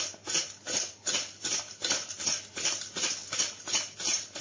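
Cut citron pieces and rock salt rattling inside a ceramic jar as it is shaken by hand, in quick even strokes about three a second, mixing the salt through the fruit for pickling.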